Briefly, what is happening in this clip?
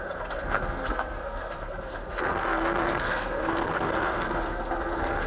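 Mitsubishi Lancer Evolution VII Group A rally car's turbocharged four-cylinder engine, heard from inside the cabin, revving hard and easing off repeatedly as the driver changes gear and lifts for corners. Tyre and gravel noise runs underneath it.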